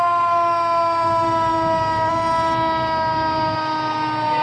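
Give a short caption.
Fire engine siren wailing.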